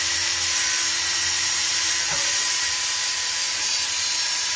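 Electric arc welding on a steel frame: the arc gives a steady, loud hiss with a low hum underneath.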